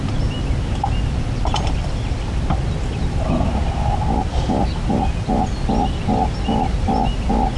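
An animal calling in a rapid rhythmic series, about three calls a second, starting about three and a half seconds in and carrying on. Two sharp clicks come earlier.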